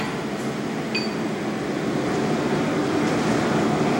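Steady low roar of blacksmith-shop equipment running while steel heats, with two light metallic clinks about a second apart near the start.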